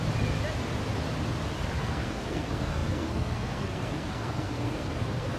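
Steady, even rushing noise with faint voices beneath it.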